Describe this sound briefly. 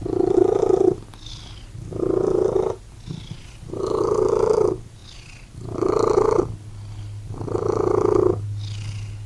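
Domestic tabby cat purring steadily.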